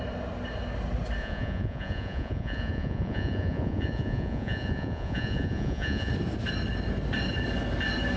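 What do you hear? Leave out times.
Metrolink commuter train with a diesel locomotive approaching and pulling past, its low engine and wheel rumble growing steadily louder.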